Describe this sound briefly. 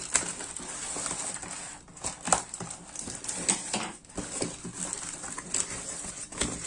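Cardboard shipping carton being handled and opened: scissors cutting and scraping through packing tape, with irregular rustling, scraping and clicking of cardboard.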